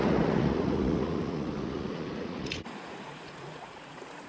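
Sea water washing and splashing against shore rocks with wind buffeting the microphone, loudest at first and easing off. A single sharp click about two-thirds of the way through, after which the wind rumble drops.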